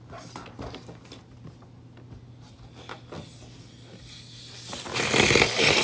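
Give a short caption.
A latex punch balloon being blown up by mouth.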